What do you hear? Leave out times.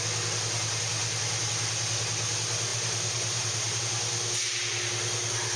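Large industrial machinery running.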